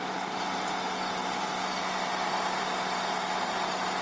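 An engine running steadily at idle, a constant, unchanging hum.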